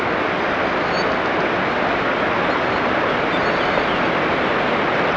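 Steady rushing of a mountain stream's flowing water, even in level throughout, with a faint bird chirp about a second in.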